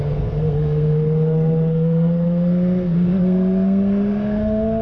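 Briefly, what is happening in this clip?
BMW S1000XR's inline-four engine running while ridden, its pitch climbing and falling with the throttle through the bends. The pitch drops suddenly a few times as gears change.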